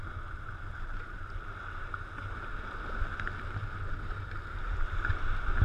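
Sea water sloshing around kayak hulls and waves washing and splashing against shoreline rocks, with a steady low rumble underneath. The wash grows louder over the last few seconds.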